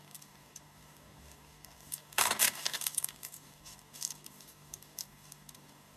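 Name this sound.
hair clips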